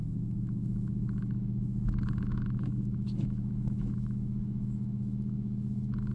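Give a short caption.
Vehicle engine and road noise heard from inside the cab while driving.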